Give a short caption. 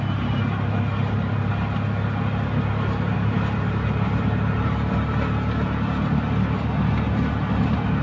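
Engine of a small three-wheeled passenger vehicle running steadily at cruising speed, heard from inside its cab, with road noise.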